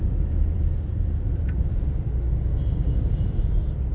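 Car interior noise on a highway: the engine and tyres make a steady low rumble heard from inside the cabin at cruising speed.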